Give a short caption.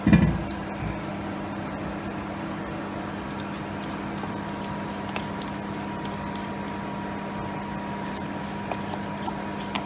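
Metal vegetable peeler scraping the skin off a raw potato in quick repeated strokes, over a steady low hum.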